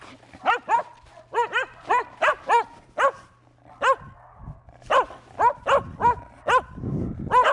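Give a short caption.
A Shetland sheepdog barking over and over in play.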